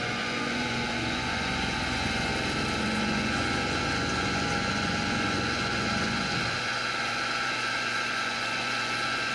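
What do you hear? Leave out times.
Milling machine spindle spinning up and running with a steady motor whine while a twist drill cuts a vent hole in aluminium.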